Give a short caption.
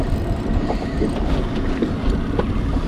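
Wind on the microphone and choppy water lapping against a small boat's hull, a steady rush with scattered light knocks.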